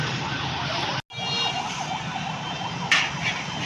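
Busy street traffic noise with a wavering, siren-like tone. The sound drops out for an instant about a second in.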